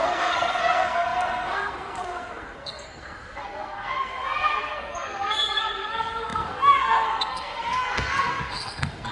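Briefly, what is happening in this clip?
Live basketball court sound in a large echoing hall: a ball bouncing on the hardwood floor, players and benches calling out unintelligibly, and a few brief high squeaks from the play on the court.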